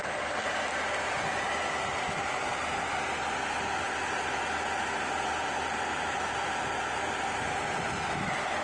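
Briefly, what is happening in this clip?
KiHa 40 diesel railcars standing at the platform with their diesel engines idling: a steady hum with a whirring, fan-like noise.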